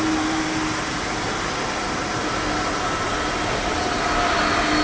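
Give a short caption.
Airbus A330-223's twin Pratt & Whitney PW4000 turbofans running at taxi power: a steady rushing hum with a held whine.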